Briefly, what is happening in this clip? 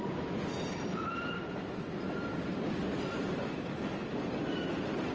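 Freight train of covered hopper cars rolling past close by: a steady rumble of steel wheels on rail, with short high-pitched wheel squeals coming and going throughout.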